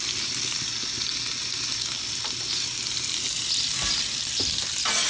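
Bacon, ham and turkey sizzling steadily on the hot steel plate of a Blackstone propane flat-top griddle, with a few faint clicks. The sizzling grows louder briefly near the end.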